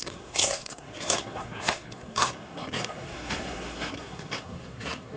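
Close-miked chewing of a mouthful of burger, wet mouth smacks coming about twice a second at first, then fading to quieter chewing. A low rumble sits under it in the middle.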